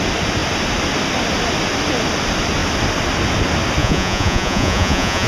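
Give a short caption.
Ocean surf washing onto the beach, with wind on the microphone.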